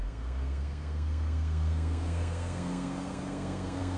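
A motor vehicle driving past on the street: a deep engine rumble swells over the first two seconds, then the engine note climbs in pitch as it accelerates away.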